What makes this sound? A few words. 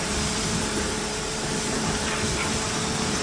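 motor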